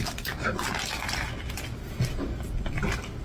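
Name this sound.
pipe tobacco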